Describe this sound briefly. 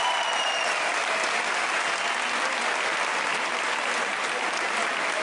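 A large crowd applauding and cheering at the close of a mascletà firecracker barrage.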